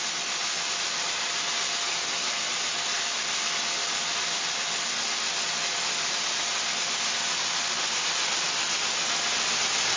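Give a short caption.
Self-service rice milling machine running as milled white rice pours into its outlet bin: a steady rushing noise with a thin steady tone and a low hum.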